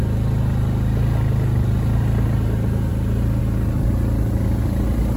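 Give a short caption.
Quad bike (ATV) engine running steadily while riding, with a steady low hum under rougher noise from the ride.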